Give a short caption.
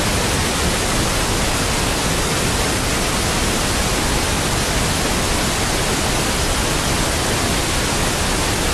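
Steady, unbroken pink noise, a static hiss like a radio not tuned to a station.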